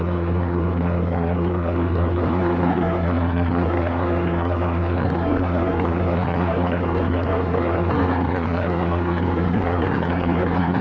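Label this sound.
aircraft engine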